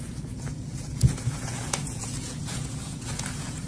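Bubble wrap crinkling and rustling as it is folded and pressed flat by hand, with faint scattered clicks and one thump about a second in.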